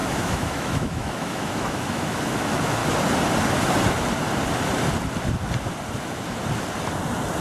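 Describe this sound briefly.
Whitewater of the Tamuja river rushing over rocks and through small cascades: a steady, full hiss of running water.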